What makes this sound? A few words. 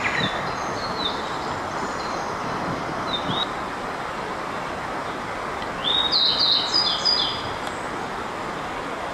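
treecreeper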